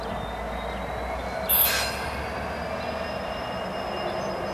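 Norfolk Southern GP33ECO diesel switcher locomotive rolling slowly around a curve, its wheels squealing on the rail in thin, high, steady tones over the steady running of the locomotive. A brief, loud, sharp burst of noise stands out about two seconds in.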